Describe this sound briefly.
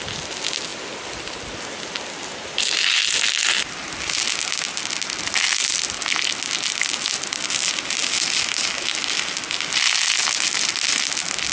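Whole frog frying on a hot stone slab over a wood fire.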